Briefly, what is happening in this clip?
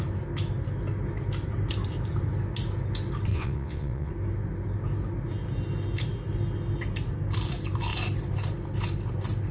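Close-up eating sounds: chewing, lip smacks and finger licking as many short clicks, over a steady low hum.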